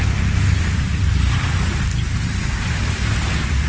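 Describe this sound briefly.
Wind buffeting the microphone as a steady low rumble, with a few swells of hissing noise like surf or wind-blown rustle rising and fading over it.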